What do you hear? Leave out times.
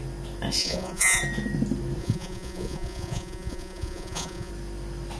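Stemmed wine glasses clinking in a toast.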